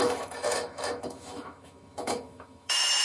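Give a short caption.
Metal clinks and clatter as a threaded stud is handled and clamped in a metal lathe's chuck.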